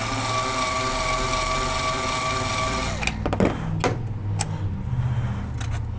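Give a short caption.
Clicks as a brass case is locked into a case trimmer.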